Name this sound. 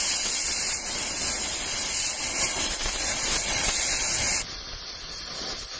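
cutting torch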